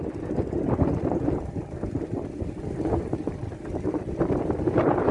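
Wind buffeting the microphone over a low, steady rumble, with the gusts louder near the end.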